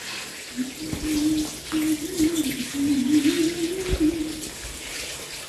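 A Pomeranian dog whining in a low, wavering, drawn-out whine, broken into a few stretches, for about four seconds from half a second in. It is a dog's plaintive whine as someone it knows leaves the house.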